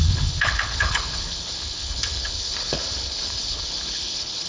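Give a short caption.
Hand tools clicking and clinking on the cylinder head bolts of a BMW M52 engine as a wrench turns each bolt a further 90 degrees in the angle stage of head-bolt tightening. A low steady hum comes in late on.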